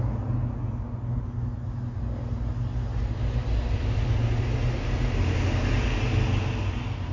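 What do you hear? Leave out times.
Steady low rumble of background road traffic.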